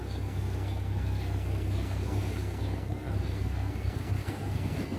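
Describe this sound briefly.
Strong wind buffeting the microphone in a steady low rumble, over a choppy sea washing and slapping against a stone seawall.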